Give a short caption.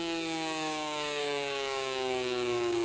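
Federal Signal Thunderbolt 1000A siren's chopper and motor assembly, run outside its horn housing, sounding a siren tone whose pitch slowly and steadily falls as the rotor winds down.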